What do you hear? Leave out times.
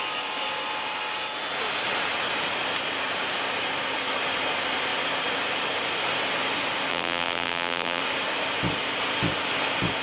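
Bosch GTS 10 XC table saw running, its blade cutting through wooden boards fed by hand.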